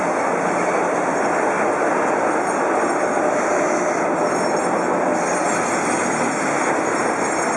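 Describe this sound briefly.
A JR Freight EF66 DC electric locomotive and its container flatcars rolling past at low speed, wheels clacking over rail joints a few times early on. The steady rumble of the train grows louder as the locomotive draws level, with a hissing, whining machinery noise over it.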